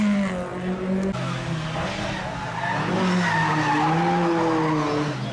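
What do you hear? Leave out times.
Classic rally cars on a hillclimb, engines revving hard. The engine pitch climbs and drops again and again through gear changes and corners, with tyres squealing in the bends.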